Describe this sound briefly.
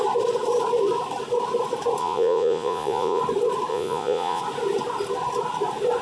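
Airbus A320 cabin noise during the approach: a steady, wavering hum of engines and airflow.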